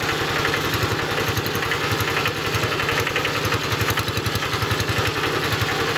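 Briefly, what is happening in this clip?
Kubota RD110 single-cylinder diesel on a Quick two-wheel hand tractor running steadily, with fast, even chugging, as it pulls a plough through wet paddy soil.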